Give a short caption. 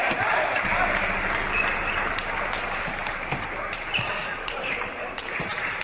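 Table tennis rally: the celluloid ball clicks sharply off the paddles and table. Under it runs a steady murmur of voices in a large hall, with a few raised calls.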